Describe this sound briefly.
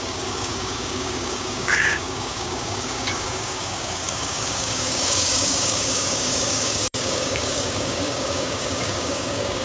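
Diced onions, celery and garlic sizzling in butter and pan drippings in a cast-iron skillet.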